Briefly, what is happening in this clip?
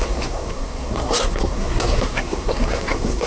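Close-miked chewing of a mouthful of string bean adobo, liver, fried tilapia and rice eaten by hand, with dense, irregular wet clicks and smacks of the mouth.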